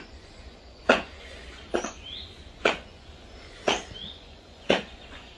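High-heeled boots clicking on flagstone, one slow step about every second, seven steps in all. Short rising bird chirps sound in the background.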